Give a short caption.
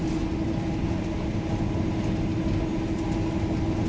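Semi truck's diesel engine and road noise heard inside the cab while cruising on the highway: a steady low drone with a hum holding one pitch.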